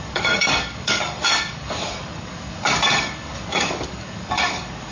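A series of about eight sharp clinks and clatters of china plates and metal cookware knocked on a range cooker's hob, several in quick succession in the first second and a half, then a few more spaced out.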